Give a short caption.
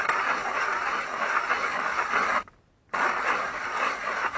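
Rapala ProSelect two-piece telescopic hand ice auger being cranked into lake ice, its blades cutting with a continuous grinding scrape.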